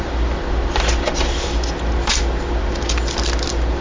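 Hands pulling a plastic graded-comic slab out of its packaging: light rustling and small clicks, with one sharp click about two seconds in, over a low steady hum.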